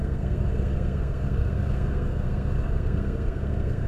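Harley-Davidson Shovelhead FLH80's 80-cubic-inch V-twin engine running steadily at an even speed.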